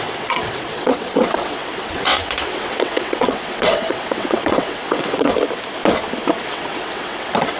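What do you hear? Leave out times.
Steady rush of a river under a run of irregular knocks and clinks.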